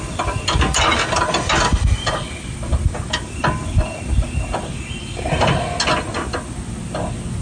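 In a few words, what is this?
ratchet wrench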